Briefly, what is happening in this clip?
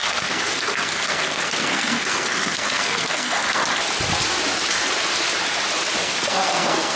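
Steady rush of falling and running water, with footsteps splashing through shallow water and mud.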